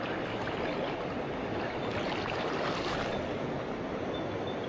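A river's water flowing and rushing over rocks, a steady hiss that swells louder for a second or so about halfway through.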